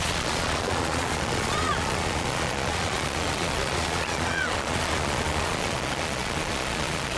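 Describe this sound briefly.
Ocean surf breaking and washing up the beach: a steady rushing hiss that swells a little now and then.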